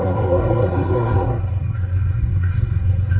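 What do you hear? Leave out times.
Union Pacific diesel locomotives approaching with a gravel train.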